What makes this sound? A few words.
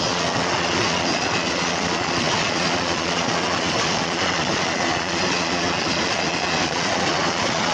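train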